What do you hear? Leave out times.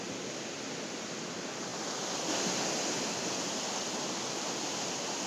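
Loud, steady rush of fast-flowing mountain river water.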